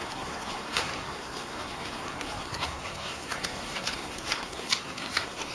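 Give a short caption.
Pot-bellied pig eating vegetables from a plastic bowl: irregular chewing and biting, heard as a run of short sharp clicks.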